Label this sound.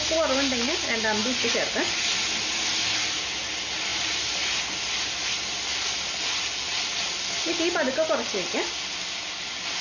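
frying food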